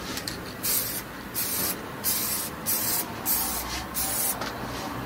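Aerosol can of clear lacquer spraying in about seven short, faint hissing spurts, starting about half a second in: a first coat of clear varnish going onto a plastic tail-light lens.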